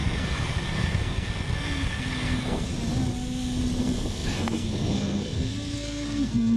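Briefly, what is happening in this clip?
Zipline trolley rolling fast along the steel cable, with wind rushing hard on the microphone and a faint steady high whine from the pulleys.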